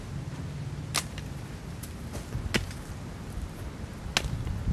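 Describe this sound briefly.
Dry sticks clicking as they are laid one by one onto a small teepee of kindling on sand.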